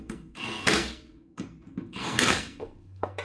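Impact wrench run in short bursts, rattling as it drives the lugs home to refit a car's front wheel.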